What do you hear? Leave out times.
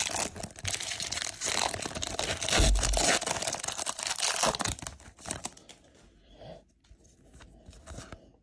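Foil wrapper of a Pokémon Evolving Skies booster pack being torn open by hand.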